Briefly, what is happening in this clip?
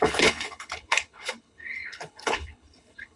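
Kittens scrabbling in and against a cardboard shoebox: irregular light clicks and scratches of claws on cardboard and floor.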